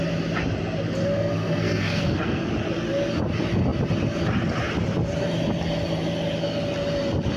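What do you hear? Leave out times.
A vehicle engine running on the move, with road and wind noise. An engine whine rises and holds several times as the speed changes.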